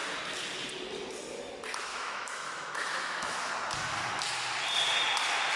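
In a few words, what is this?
crowd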